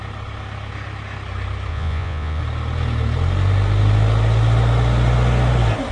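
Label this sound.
backhoe loader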